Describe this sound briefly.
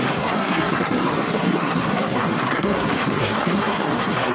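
Steady rush of wind and wheels running on the rails, heard at the open window of a moving passenger train.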